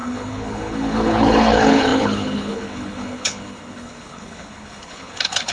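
Butterfly sewing machine starting to stitch about a second before the end, a fast even clatter of needle strokes: a test seam after a repair for skipped stitches. Before it, a passing engine rises and fades, and there is one sharp click a little past halfway.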